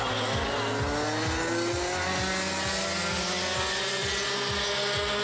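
Several racing go-kart engines running on the track at once. One engine note climbs steadily in pitch as a kart accelerates, then holds.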